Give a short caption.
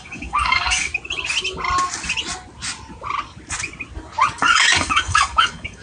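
Ducklings peeping: many short, faint high chirps.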